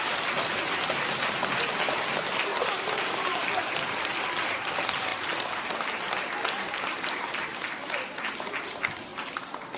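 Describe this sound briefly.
Audience applauding.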